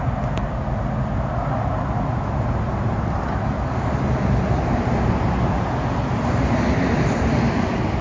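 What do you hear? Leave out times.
Distant diesel freight locomotive approaching slowly, a steady low engine drone.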